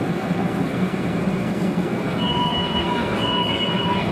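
Montréal Métro Azur (MPM-10) rubber-tyred train running and slowing into a station, heard from inside the car: a steady rumble, with a thin steady whine that comes in about two and a half seconds in as the train nears a stop.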